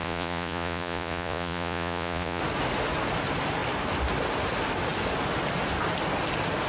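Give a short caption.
Steady rain falling: an even hiss with scattered faint ticks of individual drops.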